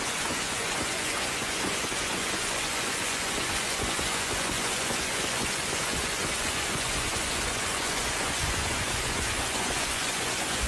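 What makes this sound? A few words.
rain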